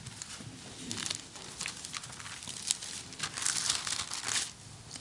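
Thin Bible pages being leafed through and turned, a faint paper rustle in several soft bursts, busiest in the second half.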